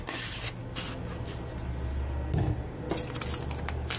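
Clicks and knocks of a plastic adobo seasoning shaker being handled and set down after seasoning the beans: a few sharp clicks at the start and a loud knock about two and a half seconds in, over a steady low hum.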